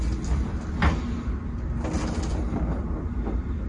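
Low steady room hum, with one short sharp click about a second in and a few fainter ticks after it.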